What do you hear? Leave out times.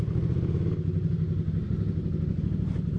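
Motorcycle engine running at street pace, heard from the rider's seat, with a rapid, even beat from its firing.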